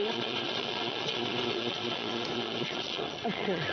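Philco Model 75 tube radio playing an AM broadcast through its electromagnetic speaker: a broadcast voice comes and goes over a steady hiss of static, with no hum.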